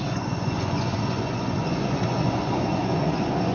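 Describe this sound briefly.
Outdoor ambience: a steady low rumble.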